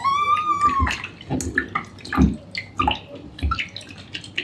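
A kitten gives one drawn-out meow of about a second that rises and falls, complaining at being bathed. Short splashes and drips of water in the sink follow as it is washed.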